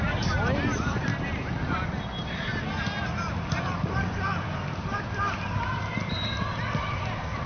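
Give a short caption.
Distant calls and shouts of players and spectators across a soccer field.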